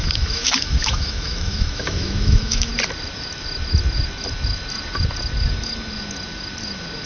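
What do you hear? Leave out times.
An insect trilling steadily at a high pitch in a fast, even pulse, with scattered faint clicks and irregular low rumbles.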